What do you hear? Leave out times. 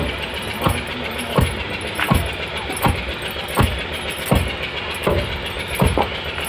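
Long wooden pestle striking raw turmeric roots in a wooden okhli mortar.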